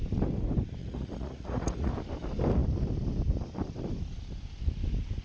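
Wind buffeting the camera microphone in uneven gusts, a loud low rumble, with a short sharp click about two seconds in.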